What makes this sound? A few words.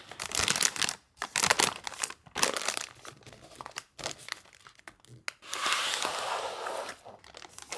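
rice storage bag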